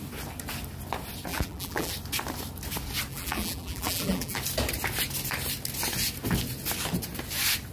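Footsteps and shuffling of people carrying a heavy speaker cabinet by hand, with scattered scuffs and knocks from its checker-plate casing being handled, over a low steady hum.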